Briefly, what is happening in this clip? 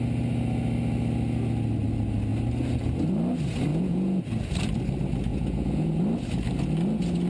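Formula Offroad buggy's engine heard from inside the cockpit.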